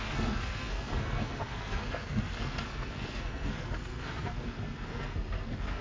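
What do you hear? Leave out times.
Vehicle engine and tyres running over a rough, muddy dirt road, heard from inside the cab: a steady low rumble with frequent knocks and rattles from the bumps.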